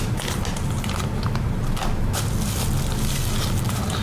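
Thin plastic parts bags and a bubble-wrap pouch crinkling as they are handled, with irregular small crackles and clicks throughout.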